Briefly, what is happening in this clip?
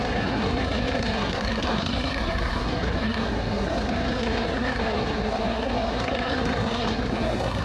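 The Hythe ferry Hotspur IV's diesel engine running steadily under way, a low continuous rumble that slowly fades as the boat draws away.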